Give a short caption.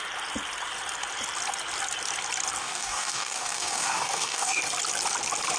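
Small shallow stream trickling and burbling steadily.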